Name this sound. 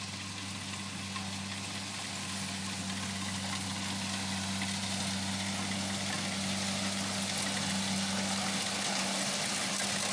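combine harvester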